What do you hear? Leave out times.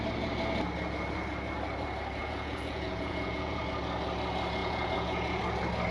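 Tow truck's engine idling steadily.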